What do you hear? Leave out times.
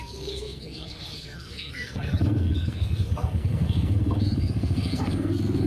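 Caged market birds chirping.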